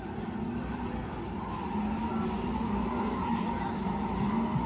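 A pack of race cars running laps, engines going steadily, with tires squealing through the turns. It grows louder from about halfway through.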